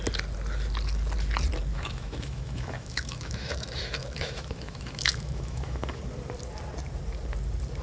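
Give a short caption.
Close-miked eating sounds: chewing and mouth clicks while eating spicy shrimp and rice by hand, with sticky squishes of fingers working the rice. Many small sharp clicks run through it.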